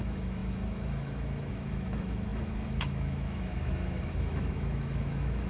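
A steady low motor hum with a rumble beneath it, and one sharp click about two and a half seconds in.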